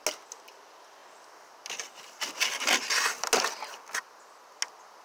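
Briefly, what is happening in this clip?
An egg stuck in a plastic egg carton being pried and squeezed by fingers until its shell breaks: scattered sharp clicks.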